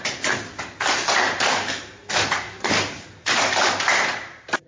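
A small group clapping hands together in rhythm, in runs of about four quick claps with short pauses between, ending with a single sharp clap shortly before the end.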